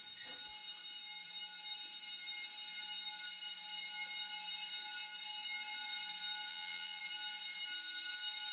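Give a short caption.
A 120-volt AC fire alarm bell ringing continuously, not coded, with a steady metallic clang.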